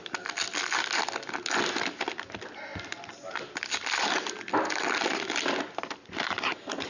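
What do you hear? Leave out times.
Foil trading-card pack wrappers being torn open and crinkled in the hands, in repeated short bursts.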